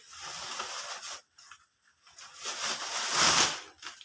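Rustling of a fabric carry bag as a folded camping chair is pulled out of it: a soft stretch at first, then a louder one of about a second and a half, starting about two and a half seconds in.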